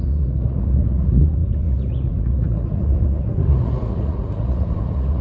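Sailboat's engine running steadily in reverse with a low rumble, trying to back the boat off after running aground on a sandbank.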